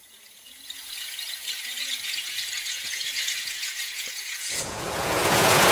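Audience applauding and cheering, building steadily. Near the end a loud rushing sound comes in suddenly.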